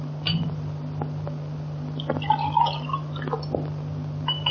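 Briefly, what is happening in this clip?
Light clinks and knocks of glassware being handled on a table.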